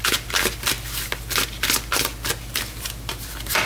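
Tarot cards being shuffled by hand: light, irregular flicks of card against card, a few a second, with a sharper snap near the end as a card is drawn and laid onto the spread.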